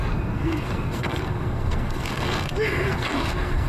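Steady low outdoor rumble with a few faint, short voice sounds and a couple of soft clicks.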